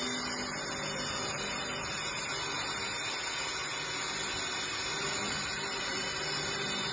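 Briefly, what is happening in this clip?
CNC vertical milling machine's spindle running while an end mill cuts a clear plastic part, a steady machining noise with faint steady hum tones underneath.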